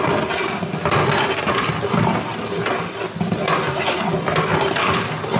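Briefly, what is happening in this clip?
A long metal ladle stirring and scraping onions, capsicum and whole spices frying in oil in a large metal pot.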